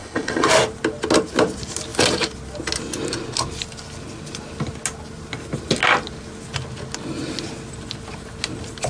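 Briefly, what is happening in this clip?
Scattered small clicks, taps and light knocks as a circuit board and the metal case of an opened ATX computer power supply are handled.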